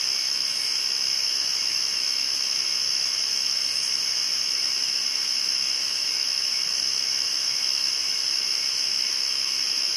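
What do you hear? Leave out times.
Steady late-summer night chorus of crickets and other insects, a continuous high trill that never lets up.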